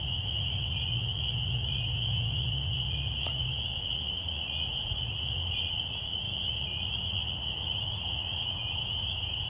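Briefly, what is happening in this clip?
A dense chorus of frogs calling steadily from the swamp, a continuous high-pitched trilling din.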